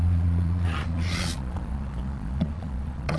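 An engine running steadily with a low hum. A short hiss or rustle comes between about a half and one and a half seconds in, and a brief sharp sound comes near the end.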